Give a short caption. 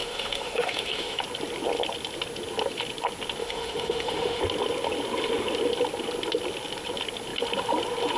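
Underwater sound picked up through an action camera's waterproof housing: a steady muffled rush of water, dotted with many small irregular clicks and ticks. The uploader puts the clicking down to the camera taking still images while it records.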